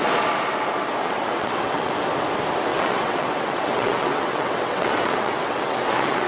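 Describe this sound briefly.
Ring rolling mill rolling a red-hot steel ring: a loud, steady rushing machine noise.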